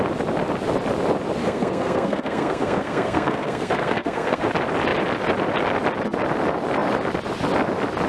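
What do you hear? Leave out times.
Strong wind buffeting the microphone in a continuous low rush, over choppy water washing against the shore.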